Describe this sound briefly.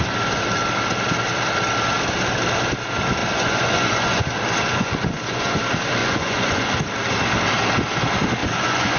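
John Deere 7810 tractor's six-cylinder diesel running steadily under load, pulling a Strautmann Giga Vitesse silage wagon as its pickup and rotor lift grass from the swath. A faint high whine comes and goes over the engine.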